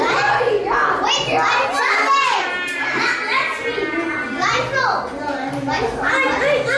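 A group of children talking and calling out over one another.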